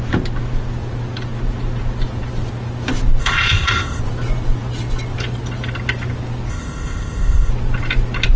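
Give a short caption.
Scattered metallic clicks and clinks of hand tools and bolts being worked under a car while a charger unit is bolted to its mount.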